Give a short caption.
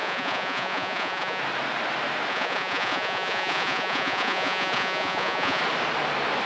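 Steady rain during a thunderstorm: an even, unbroken hiss with no single drops or thunderclaps standing out.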